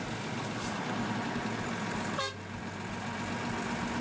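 Mercedes-Benz Unimog 1300 truck's diesel engine running steadily on the move, heard from inside the cab. About halfway through, a short horn toot sounds, and the engine gets a little quieter right after.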